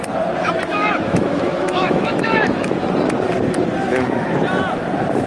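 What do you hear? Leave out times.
Distant, unintelligible shouts and chatter from soccer players and sideline spectators, over steady outdoor background noise.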